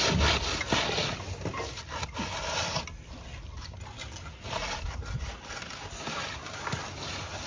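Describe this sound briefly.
Hand float and trowel rubbed back and forth over the fresh concrete faces of the steps.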